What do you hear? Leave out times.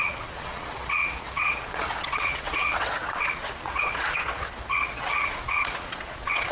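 Steady high-pitched drone of insects in swamp forest.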